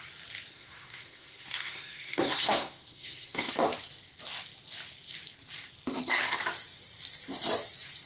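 A metal spoon stirring and scraping a thick goat-intestine fry around a metal kadai in irregular strokes, with light sizzling from the hot pan.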